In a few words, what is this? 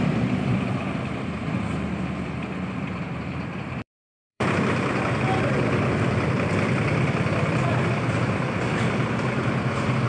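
bus engine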